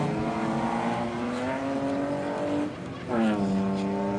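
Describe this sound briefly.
Bilcross race car engines running hard on the circuit.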